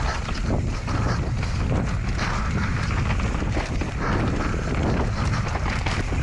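Enduro mountain bike ridden down a dirt trail: wind buffeting the microphone over a steady rumble of tyres, with frequent knocks and rattles from the bike.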